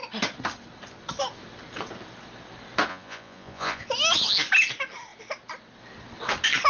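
Toddler laughing in short high-pitched bursts, loudest about four seconds in and again near the end.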